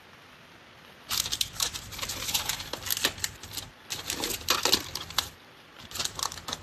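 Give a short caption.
Hard plastic clicking, tapping and rattling as water flosser tips are lifted out of a moulded plastic tray and the flosser body is handled, in several bursts of clicks.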